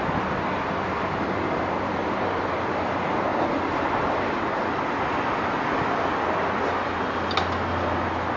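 NAS332 Super Puma twin-turbine military helicopter flying past at a distance: a steady rush of rotor and turbine noise with a low hum that grows a little stronger in the second half.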